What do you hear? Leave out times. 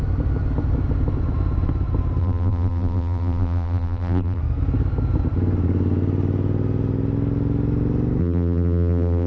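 Royal Enfield Interceptor 650's parallel-twin engine under way, heard from the rider's seat.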